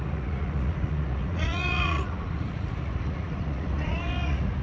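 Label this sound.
cat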